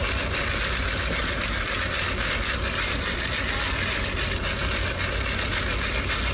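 Steady low rumble and hiss inside a car's cabin, from the car's engine idling.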